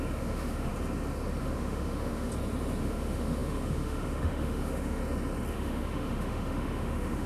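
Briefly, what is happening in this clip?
MaxxForce DT inline-six diesel of a 2009 International 3300 school bus running, heard from inside the cabin.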